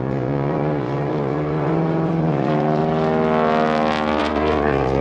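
Grumman AgCat biplane's radial engine and propeller droning in aerobatic flight. The engine note bends in pitch and swells to its loudest about three and a half seconds in as the plane manoeuvres past.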